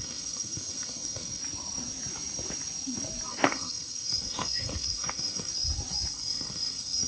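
Insects trilling in a steady high drone, joined about halfway in by a chirp repeating about three times a second. Footsteps on pavement and a single sharp click about three and a half seconds in.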